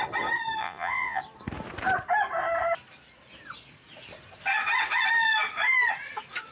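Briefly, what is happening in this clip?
Gamecock roosters crowing.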